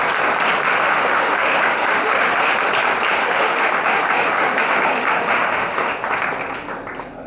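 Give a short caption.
Audience applauding.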